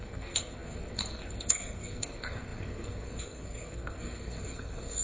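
A man eating scrambled eggs from a mug: a handful of scattered sharp clicks and clinks, the loudest a little under two seconds in.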